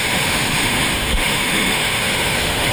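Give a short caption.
Hobie Cat catamaran sailing fast through choppy water: a steady rush of water and wind past the hulls and spray, with a few sharp knocks.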